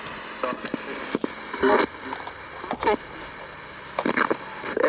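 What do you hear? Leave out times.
Spirit box sweeping through radio stations: a steady static hiss.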